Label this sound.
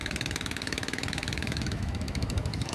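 boat engine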